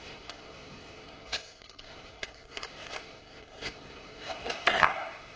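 Scattered sharp metal clicks and knocks as pliers grip and handle a small metal crucible, with a louder clatter about five seconds in.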